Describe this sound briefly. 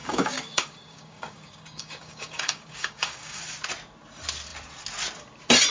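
Kitchen handling sounds: a knife and utensils clinking and scraping on a wooden cutting board and stone countertop, in short irregular knocks.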